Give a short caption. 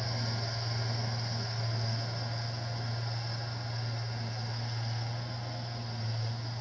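John Deere 1445 front-mount tractor's engine running at a steady speed as it drives away sweeping gravel: a steady low hum that fades slightly.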